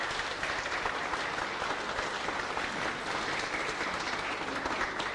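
A room full of people applauding steadily, dense clapping without a break.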